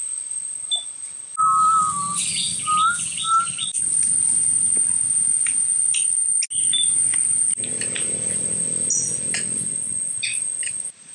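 Forest ambience: a bird chirps a few short wavering notes about one and a half seconds in, over a steady high thin whine and a low rumble. Scattered small clicks are heard, and the background changes abruptly several times.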